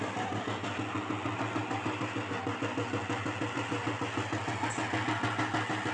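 An engine running at idle, loud and steady with a fast, even pulse.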